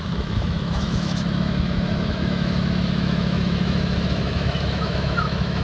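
Ford farm tractor's engine running steadily as the tractor drives along.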